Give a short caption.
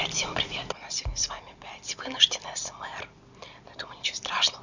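Close-miked chewing and mouth sounds of a person eating pastry, with many small clicks and smacks, mixed with whispered talk.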